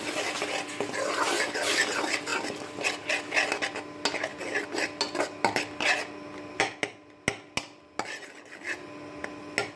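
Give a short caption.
A steel spoon scraping and clinking against a stainless steel kadhai while stirring onion-garlic paste frying in butter, in quick irregular knocks and scrapes.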